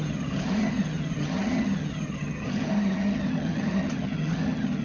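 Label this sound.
motorcycle engine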